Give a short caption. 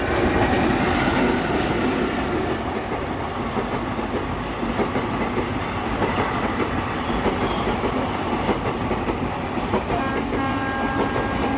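Electric-hauled passenger train passing close by.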